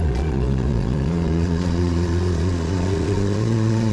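Car engine running under steady, light acceleration, its pitch rising slowly and evenly.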